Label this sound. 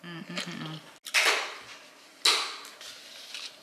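food packaging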